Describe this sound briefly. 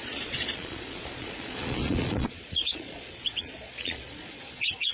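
A small songbird giving short, sharp chirps in quick clusters, with a couple of brief rising whistles among them.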